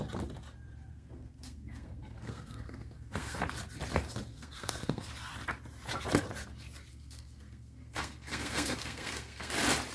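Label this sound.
packaging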